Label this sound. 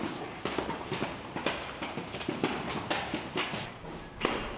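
footsteps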